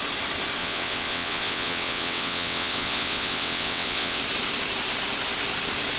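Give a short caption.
Lego Technic electric motor and plastic gear train running steadily as they turn and tilt a display stand: a continuous gear noise with a steady hum and a high hiss.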